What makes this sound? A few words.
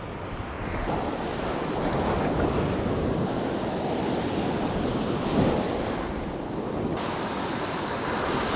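ocean surf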